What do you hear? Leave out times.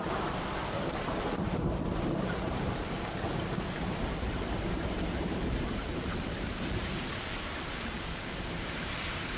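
Torrential rain pouring steadily, with thunder rumbling underneath.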